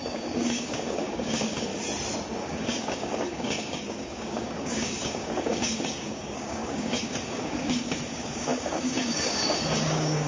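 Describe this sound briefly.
LHB passenger coaches of an Indian Railways express rolling close by.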